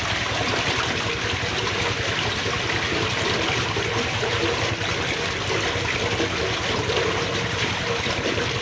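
Water flowing in a stream: a steady, continuous trickling and babbling over stones.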